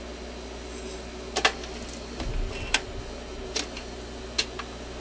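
Admiral suitcase record player running with a steady low hum. About five sharp mechanical clicks and one dull thump come as its tone arm and changer mechanism are worked by hand.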